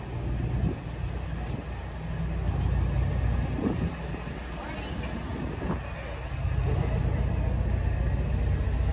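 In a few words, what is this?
engine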